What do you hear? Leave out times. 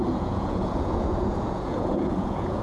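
Steady low rumble of wind on a body-worn camera's microphone.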